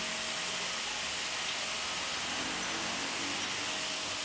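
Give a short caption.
Yeou Shing YS-Rin12 automatic rotary bottle rinser running: a steady, loud hiss from its rinsing jets over the machine's running.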